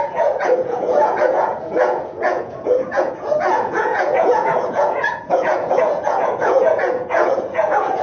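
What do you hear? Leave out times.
Several dogs barking continuously in a shelter kennel block, the barks overlapping with no pause.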